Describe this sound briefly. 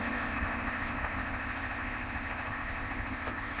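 Diesel engine of a LiuGong 4180D motor grader running steadily while the grader is stuck in soil.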